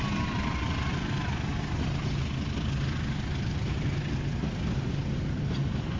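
Diesel-hauled freight train of fuel tank wagons rolling past close by: a loud, steady rumble of wagons on the rails, with the locomotive's engine running as it moves off at the start.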